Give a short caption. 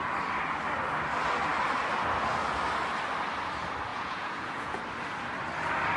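Steady noise of distant road traffic, an even hiss with no distinct events.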